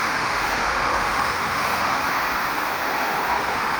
Roesels bush cricket on verge
Hertfordshire, UK, 16 August 2010, 10:53